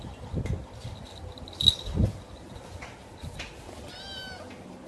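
A cat meows briefly about four seconds in, among a few soft thumps.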